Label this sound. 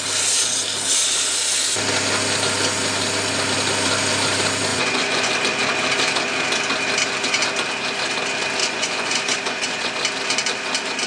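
wood lathe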